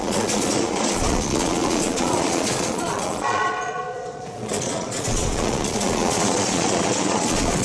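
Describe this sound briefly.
Loud, continuous clattering din of a temple procession.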